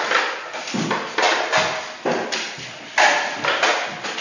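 Drywall taping knives scraping joint compound against metal mud pans and the ceiling board in quick, irregular strokes, one scrape every half second to a second.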